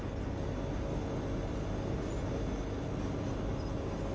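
Wirtgen asphalt milling machine running at work, heard from the operator's platform: a steady, dense mechanical rumble from the engine and the milling drum as it takes off the asphalt dike.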